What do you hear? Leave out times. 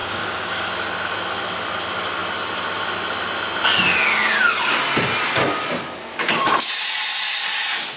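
Okuma MC-40VA vertical machining centre's spindle running steadily at around 4,500 RPM with a steady whine.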